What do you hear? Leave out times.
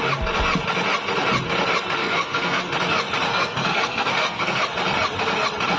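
Starter motor cranking a Skoda Superb's four-cylinder petrol engine without it firing, in a steady even chugging rhythm, while a compression gauge in one spark-plug hole takes a reading. It is a compression test, done to check for worn piston rings behind heavy oil consumption.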